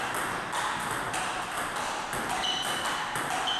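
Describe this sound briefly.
Table tennis ball hit back and forth with bats and bouncing on the table in a practice rally, a steady run of quick, sharp clicks.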